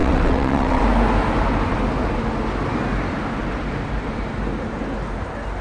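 Low rumble of a passing vehicle, fading gradually away.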